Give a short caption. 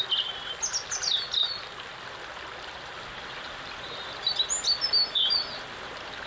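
River water running steadily over rocks.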